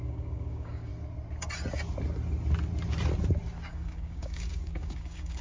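Steady low rumble of a car engine idling, with a run of clicks and scraping handling noises from about a second in until about four seconds in.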